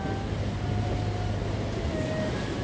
Tamsui Dist., New Taipei City - On the river bank
Tide, On the river bank, Erhu, Dogs barking
Zoom H2n MS+XY